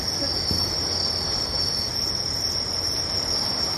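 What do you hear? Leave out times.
Singing insects at night: a steady high-pitched trill.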